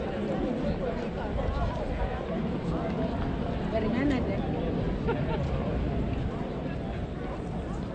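Voices of passers-by talking in a busy pedestrian square, several people at once, with a few soft footsteps on the paving.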